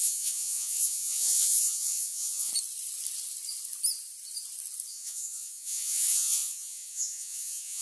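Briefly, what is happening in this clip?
Outdoor ambience.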